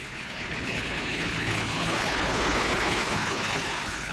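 A road vehicle going past: its noise swells to a peak about halfway through and then fades away.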